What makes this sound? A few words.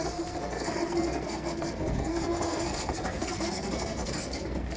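engine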